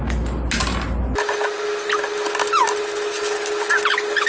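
Plastic keycaps clicking as an African grey parrot pries them off a computer keyboard with its beak. After about a second and a half the audio is fast-forwarded, turning the sounds into rapid, high squeaky chirps and clicks over a steady hum.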